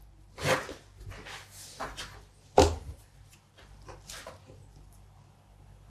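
Dough being divided with a plastic bench scraper on a wooden worktop and the pieces set on a kitchen scale: a few soft scrapes and taps, the sharpest nearly three seconds in.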